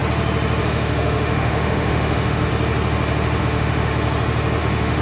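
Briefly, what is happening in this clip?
Steady engine drone of the hydraulic scrap-handling machinery, the grapple arm and portable car baler, running with no change in pace.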